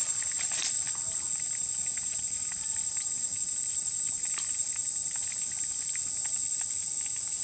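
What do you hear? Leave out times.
Steady high-pitched insect drone in forest.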